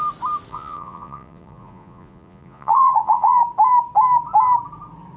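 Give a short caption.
Zebra doves cooing in bouts of rapid, repeated staccato notes, two voices taking turns, one a little higher and steadier, the other lower with hooked notes.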